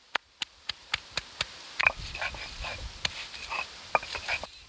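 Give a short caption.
Stone roller knocking on and crushing green chillies against a stone grinding slab.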